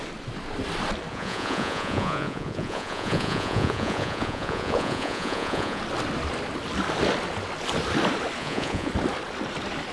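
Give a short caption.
Small lake waves washing and lapping against the shore and a plastic kayak hull, with wind on the microphone.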